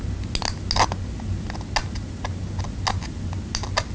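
Razor blade scraping and clicking in the channel of a painted dishwasher side mounting bracket, taking off excess paint: about seven faint, sharp, irregular clicks.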